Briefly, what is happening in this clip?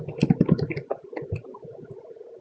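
Typing on a computer keyboard in two quick runs of keystrokes with a short pause between them, over a faint steady hum.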